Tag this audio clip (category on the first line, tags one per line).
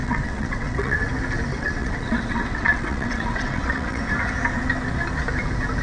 Soundscapes > Nature
modified-soundscape
nature
raspberry-pi
weather-data